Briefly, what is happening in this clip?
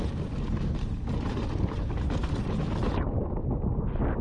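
Wind buffeting an action camera's microphone as a mountain bike runs fast down a dirt singletrack: a loud, steady rumble with a few knocks from the bike over bumps.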